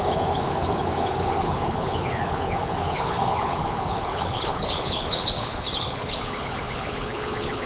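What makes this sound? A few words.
songbird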